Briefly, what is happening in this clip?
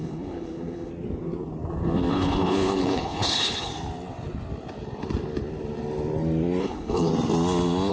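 Dirt bikes riding past on a dirt track one after another, their engines revving up with the pitch climbing and dropping at each gear change. The sound swells loud with each pass and fades between them, with about four loud passes.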